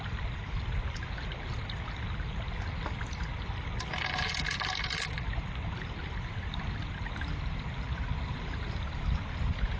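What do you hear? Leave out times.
Shallow water trickling over rocks in a small stream, with small splashing sounds as a hand reaches into the water to pick snails off the wet rock.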